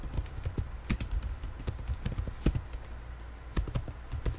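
Typing on a computer keyboard: quick, irregular key clicks as terminal commands are entered, over a steady low hum.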